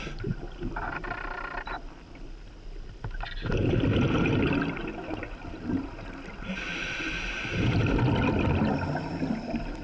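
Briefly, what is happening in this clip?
A scuba diver breathing through an open-circuit regulator, underwater.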